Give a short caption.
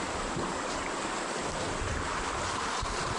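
Steady rush of flowing river water.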